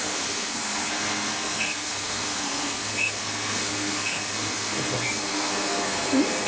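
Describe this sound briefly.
Quadcopter's brushless motors and propellers hovering in altitude hold: a steady whine of several close pitches over a rushing hiss, wavering only slightly as the flight controller keeps the height.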